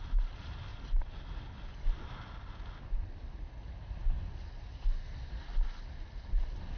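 Wind and sea water buffeting a waterproof action camera riding at the sea surface: repeated low thumps, a little more than one a second, over a wash of small waves.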